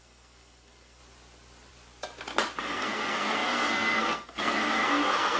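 Small electric mini chopper (a small blender) grinding soaked fine bulgur with ground chicken breast, run in two pulses with a short stop between. A few clicks of the lid and bowl being handled just before it starts.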